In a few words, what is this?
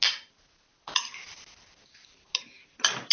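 clinks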